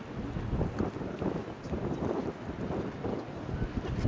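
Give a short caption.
Wind buffeting the microphone in gusts, a rough low rumble over river water and tugboat engines.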